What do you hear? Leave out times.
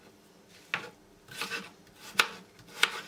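Kitchen knife cutting a raw potato on a wooden cutting board.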